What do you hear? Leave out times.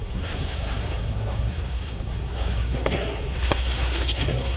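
Scattered clicks and rustles from macaques moving about on a tree branch, over a steady low rumble.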